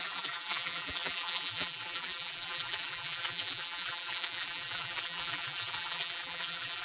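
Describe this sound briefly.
Whole fish frying in hot oil in a nonstick pan: a loud, steady sizzle with scattered pops that starts suddenly as the fish goes into the oil.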